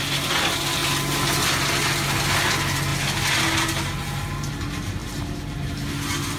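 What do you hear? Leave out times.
Tractor engine running steadily while a tractor-mounted branch shredder crunches and cracks pruned orchard branches.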